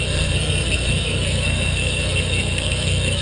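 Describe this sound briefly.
Car engine idling steadily, with a steady, slightly wavering high-pitched squeal over it.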